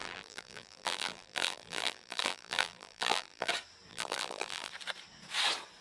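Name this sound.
knocking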